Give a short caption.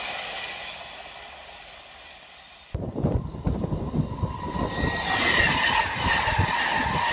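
Express passenger trains passing at speed: the rush of steel wheels on the rails, swelling and fading as the coaches go by, in three passes joined together, with two abrupt cuts where the sound drops out and comes back.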